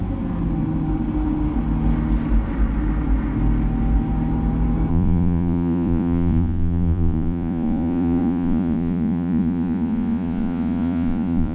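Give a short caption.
Toyota MR2 race car engine heard from inside its cabin under racing load: the pitch climbs through each gear and drops back at the shifts.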